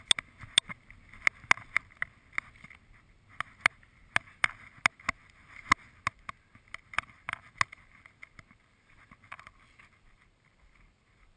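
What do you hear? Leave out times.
Skis running and turning on groomed snow and fresh powder.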